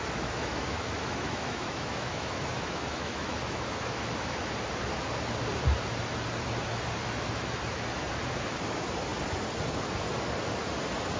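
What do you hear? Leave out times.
Steady, loud rush of running water.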